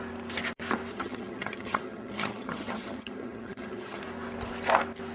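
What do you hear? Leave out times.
Rummaging through papers and belongings by hand: scattered rustles and light knocks.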